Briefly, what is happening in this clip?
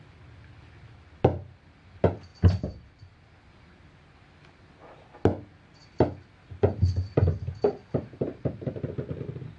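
Rubber super balls bouncing on a wooden floor: a few single hard bounces.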